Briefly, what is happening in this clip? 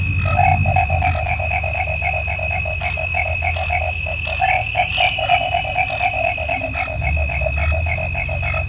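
Night chorus of frogs calling in fast, pulsing trills over a steady high-pitched cricket trill, with a deep low rumble swelling and fading underneath.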